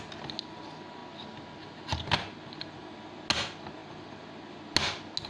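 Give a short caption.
A handful of short, sharp knocks and clicks, irregularly spaced, as a graphite ingot mould holding a cast Rose's metal bar is handled and set down on a hard worktop.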